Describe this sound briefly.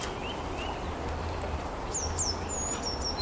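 Outdoor birds calling.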